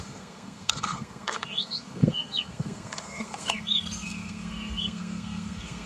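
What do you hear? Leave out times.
Kitchen knife chopping tomato, onion and green chilli on a plastic cutting board: irregular sharp taps, with small birds chirping throughout and a low steady hum in the background.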